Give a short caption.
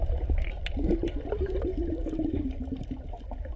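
Muffled underwater sound from a camera held below the surface while snorkelling: water rushing and bubbling around the microphone.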